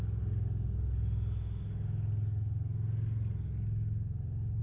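A steady, loud low rumble with no pause or change.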